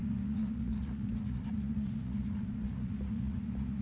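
Black marker pen writing letters on paper: a quick series of short scratchy strokes, over a steady low hum.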